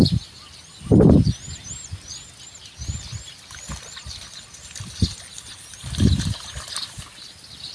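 A bird gives a quick series of faint, high, arching chirps through the first half. A few loud, low, dull bursts come about half a second in and again near the end, with a couple of short knocks between them.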